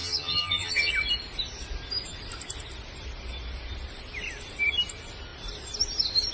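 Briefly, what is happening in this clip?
Small birds chirping, with short calls scattered throughout, several falling in pitch, over a low steady rumble.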